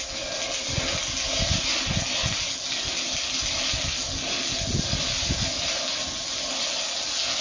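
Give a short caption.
Stick (shielded metal arc) welding.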